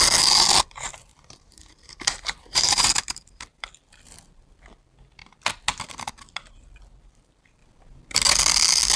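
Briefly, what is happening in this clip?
Knife cutting through a bar of soap scored into a grid, the small soap cubes breaking off with crisp crunching.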